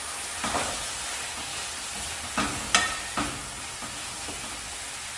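Chicken bones frying in oil with onion, tomato and spices, a steady sizzle while they are stirred. A spoon knocks against the pot several times between about a half and three and a half seconds in.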